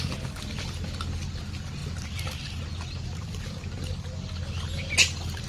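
Gray langurs feeding around a cardboard box: faint scuffling and small clicks over a steady low hum, with one sharp click about four and a half seconds in.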